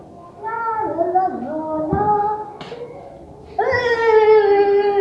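A child's voice: a few short calls, then, about three and a half seconds in, one long held cry that slowly falls in pitch.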